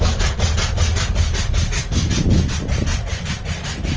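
Steam engine exhaust chuffing in rapid, even beats, about six or seven a second, over a steady low rumble. The chuffs fade out about three seconds in.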